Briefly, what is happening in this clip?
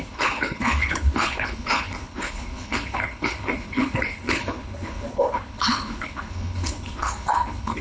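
Close-up chewing of saucy fried chicken 65: soft, wet chews, smacks and small clicks of the mouth.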